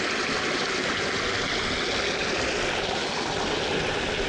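Small stream running steadily over rocks, a constant rushing and trickling of water.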